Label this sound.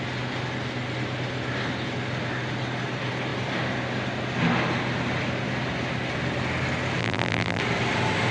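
machinery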